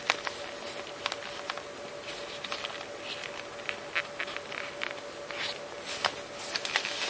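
Gloved hands handling a bridle-leather zip-around wallet: scattered soft rustles and light clicks as the leather and card pockets are flexed, over a faint steady hum.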